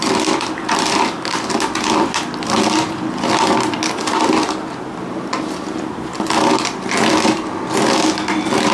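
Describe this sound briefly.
Fingernails scratching a sisal-rope scratching post in quick, repeated rasping strokes.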